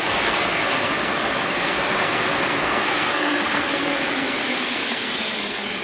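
Metro train pulling into an underground station: a loud, steady rumble of the cars on the rails, with a motor whine that slides slowly down in pitch as the train slows.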